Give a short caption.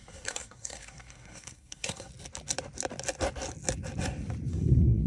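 A knife cutting vegetables into small pieces on a board: a quick, irregular run of short cuts and taps.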